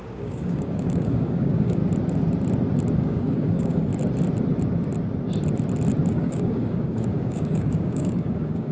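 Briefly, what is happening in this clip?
Centram low-floor streetcar slowing into a stop: the whine of its electric drive falls steadily in pitch, with a high wheel squeal at its loudest just before it dies away.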